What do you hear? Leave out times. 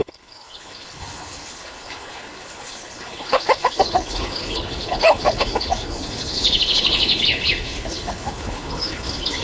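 Farmyard ambience fading in from silence: hens clucking in short bursts and birds calling.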